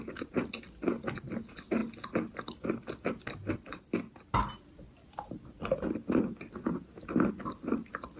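Chalk coated in clay paste crunching and crumbling as a rapid, uneven run of small crackles. A sharper snap comes about four seconds in.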